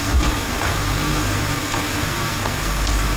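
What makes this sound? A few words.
computer clicks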